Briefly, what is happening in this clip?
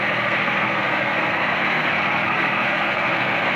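1995 International 9400 truck's diesel engine idling steadily while its auger boom is raised, with a steady high whine running over the engine sound.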